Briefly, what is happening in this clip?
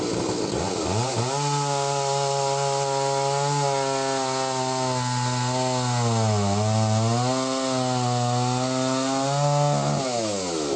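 Husqvarna 285CD two-stroke chainsaw at full throttle cutting a disc off a log. The engine pitch dips under load mid-cut.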